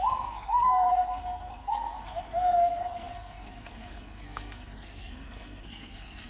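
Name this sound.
bird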